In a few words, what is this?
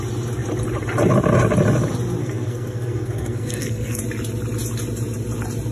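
coffee maker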